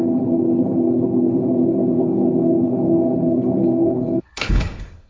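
Sustained drone of several steady tones that cuts off abruptly about four and a half seconds in, followed at once by a single loud slam that rings briefly and dies away.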